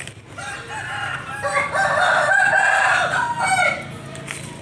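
A rooster crowing once: one long crow that starts softly, is loudest in the middle and ends about four seconds in.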